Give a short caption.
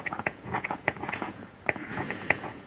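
Lino cutting gouge carving into a lino block: a faint run of short, irregular scratching strokes and small clicks.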